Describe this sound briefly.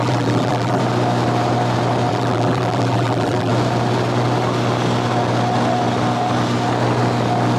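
Steady drone of a single-engine light aircraft's engine and propeller heard from inside the cabin in flight: a constant low hum with an even wash of air noise.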